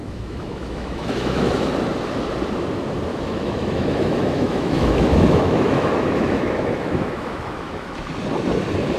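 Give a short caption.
Small waves breaking and washing up a pebble beach.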